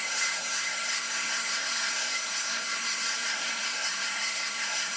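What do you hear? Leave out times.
Handheld heat embossing tool blowing steadily, a continuous fan whir with a steady hum, as it melts black embossing powder on a stamped sentiment.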